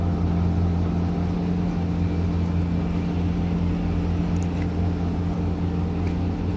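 A steady low mechanical hum from a running motor, its pitch unchanging, easing off slightly near the end.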